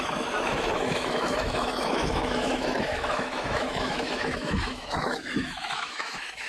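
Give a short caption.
Mountain bike ridden along a dirt trail, heard from a camera strapped to the rider: a steady rush of wind and tyre noise, with a few sharp knocks over bumps.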